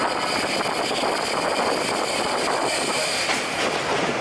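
Stainless-steel subway train pulling into the station, its wheels running on the rails with a steady rumble and a thin high whine. There is a sharp clack near the end.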